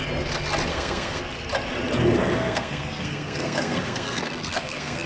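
Designed soundtrack of irregular mechanical clicks and ticks over a low hum that fades in and out.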